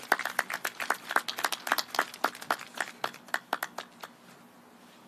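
A few people clapping their hands, sharp separate claps at a quick uneven pace that stop about four seconds in.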